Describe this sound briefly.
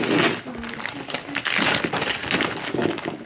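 Plastic zip-top freezer bag crinkling and rustling as a hand rummages inside it for a frozen banana half.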